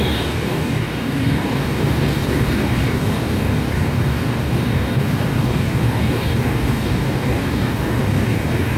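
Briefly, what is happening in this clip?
Busy street traffic, mostly motorbikes with some cars, making a steady roar of engines.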